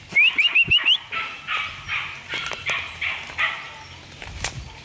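Chicken crying out in alarm as it is chased: a quick run of five short rising squawks, then a string of harsher cackles about three a second. A single thump comes about four and a half seconds in.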